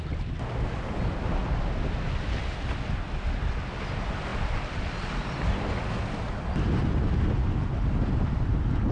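Wind buffeting the microphone over the steady wash of waves, gusting harder about six and a half seconds in.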